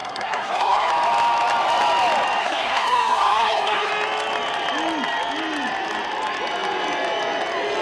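A large crowd cheering and shouting, many voices held in long shouts and whoops. It swells about half a second in and stays loud.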